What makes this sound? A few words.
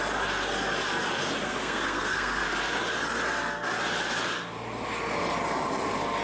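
propane torch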